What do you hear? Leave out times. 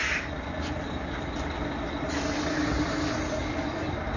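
Heavy lorry's diesel engine running at idle.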